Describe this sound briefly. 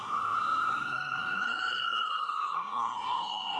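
Emergency vehicle siren in wail mode.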